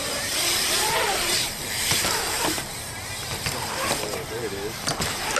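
BMX bike tyres rolling and carving on a concrete skatepark bowl, with two sharp clicks near the end as the bike knocks against the coping. Faint voices are heard in the background.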